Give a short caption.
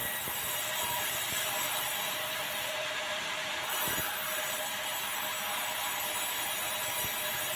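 Sawmill saw cutting through a squared beam of hard, dry bengkirai (yellow balau) timber: a steady high-pitched whine over the rasping noise of the cut, with small changes as the timber is fed through.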